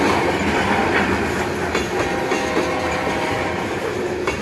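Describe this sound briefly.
Freight cars rolling past at close range, wheels clacking over the rail joints with a little wheel squeal, and the locomotive's horn blowing faintly in the distance for a crossing further down the line.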